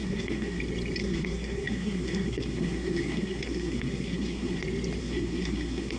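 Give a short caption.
Steady running, pouring water with a few sharp clicks scattered through it.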